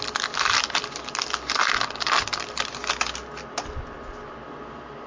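Foil trading-card pack wrapper crinkling as it is opened and the cards pulled out. It makes a run of sharp crackles that stops about three and a half seconds in.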